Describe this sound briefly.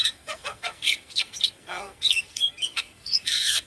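Javan myna singing.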